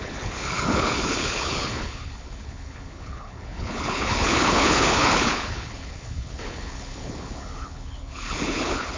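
Small Baltic Sea waves washing onto the shore: three swells of surf that rise and fall a few seconds apart, over a low steady rumble.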